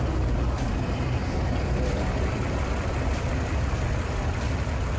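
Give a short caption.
Toyota Sienna's 3.5-litre V6 idling steadily as it warms up after a radiator replacement.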